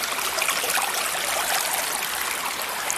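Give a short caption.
Ambience track of continuous running, bubbling water, an even rushing with fine crackle throughout.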